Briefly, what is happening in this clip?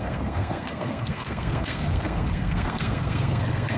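Sea water washing and lapping among coral rocks, with wind rumbling on the microphone and a few scattered sharp clicks.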